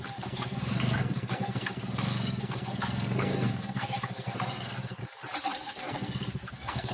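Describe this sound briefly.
Peugeot 103 moped's 50cc two-stroke single engine being turned over by pedaling. It chugs in surges.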